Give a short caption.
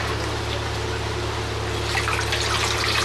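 A thin stream of water pouring from an earthenware jug over tomatoes being rinsed by hand into a metal basin, with a few small knocks of handling.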